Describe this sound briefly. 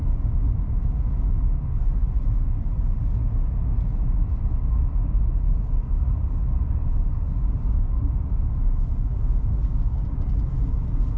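Cabin noise of a Chinese high-speed train running at speed: a steady low rumble with a faint steady whine above it.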